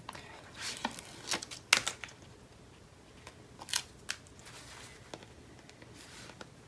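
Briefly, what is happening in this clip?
Paper and card stock being handled at a craft table.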